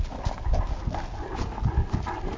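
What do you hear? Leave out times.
Paws and feet scuffling and crunching on gravel as two large dogs jostle close together, with irregular low thumps.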